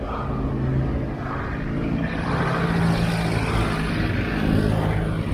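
Road traffic passing close by, engine hum and tyre noise that swell and fade over a few seconds, over a steady low rumble of wind on the microphone of a moving bicycle.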